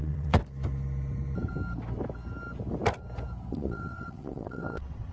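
Compact excavator's diesel engine running with a steady low hum. From about one and a half seconds in, its backup alarm beeps about five times in short, evenly spaced tones. Two sharp knocks stand out, one about half a second in and one about three seconds in.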